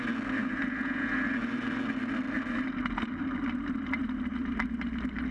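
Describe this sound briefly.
Onboard sound of a racing vehicle's engine running steadily at speed, heard from a camera mounted on the machine.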